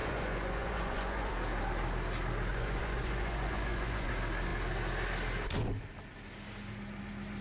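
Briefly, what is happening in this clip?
Case IH Puma 155 tractor's 6.7-litre six-cylinder diesel idling steadily.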